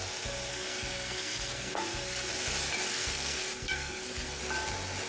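Sprouts sizzling in hot oil in a wok while a wooden spatula stirs them. There is a steady hiss of frying, with two short clicks about two and four seconds in.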